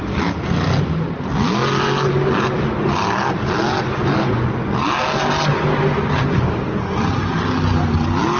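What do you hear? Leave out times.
Monster truck's supercharged V8 engine revving hard and repeatedly, its pitch climbing and falling again and again as it throttles up for jumps and backs off.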